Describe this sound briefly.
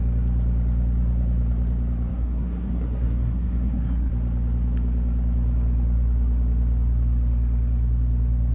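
Steady low drone of an engine running evenly.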